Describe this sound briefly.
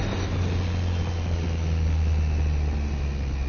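Nissan 180SX drift car's engine heard from inside the cabin.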